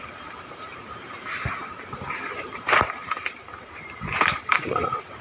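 Steady high-pitched chorus of rainforest insects, with a few sharp snaps and crackles from walking through the undergrowth, the loudest about two and a half seconds in.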